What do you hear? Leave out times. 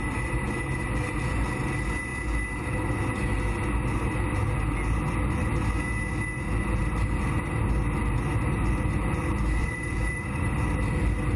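A jet boat running at speed over waves: a loud, steady low rush of engine, wind and water, with a thin steady high whine running through it.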